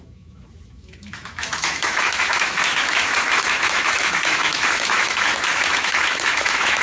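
Audience applause: a few scattered claps, then clapping breaking out across the room about one and a half seconds in and swelling to a full, steady round of applause.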